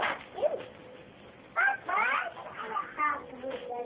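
Young children's voices: short high-pitched calls and babble, with a rising squeal about two seconds in.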